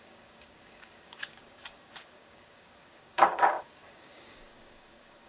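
Small hard clicks from handling a UV lamp or torch at a fly-tying bench: a few light clicks, then a louder double click about three and a half seconds in.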